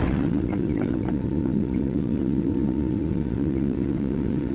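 Steady low rumble of engine and airflow noise heard inside the cabin of a Boeing 787-8 airliner on its landing approach, with a faint steady whine above it. A brief hiss comes at the very start.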